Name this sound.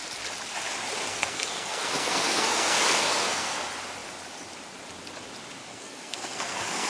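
sea waves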